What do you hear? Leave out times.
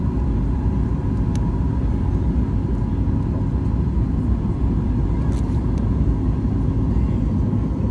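Cabin noise inside a Boeing 737 MAX 8 on final approach: a loud, steady rumble of airflow and engines.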